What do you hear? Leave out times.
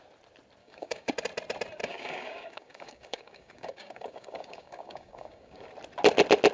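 Paintball markers firing in rapid strings.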